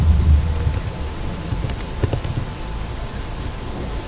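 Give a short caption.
Computer keyboard being typed on: irregular, scattered key clicks, over a steady low hum.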